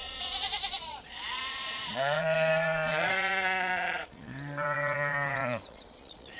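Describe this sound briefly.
Sheep bleating, one call after another at varied pitches, some low and some higher and quavering, starting a moment in.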